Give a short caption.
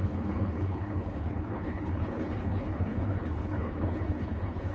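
Passenger train running steadily, heard from inside the driver's cab: a constant low rumble of wheels on the track and running gear.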